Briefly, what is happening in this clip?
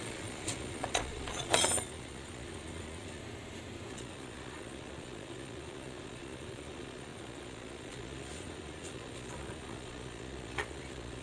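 Scattered metallic clinks and knocks of hand tools on steel parts during work on a van's transmission and clutch, over a steady low hum.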